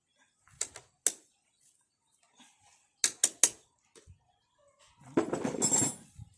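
Metal clinks and clicks of hand tools on the parts of a Hyundai Grand i10 petrol engine being assembled: scattered sharp clicks, then about a second of rattling metal near the end.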